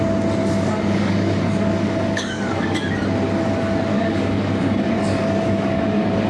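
Running noise of an electric passenger train heard from inside the carriage: a steady rumble and hum with constant tones. There are a couple of brief clicks about two to two and a half seconds in.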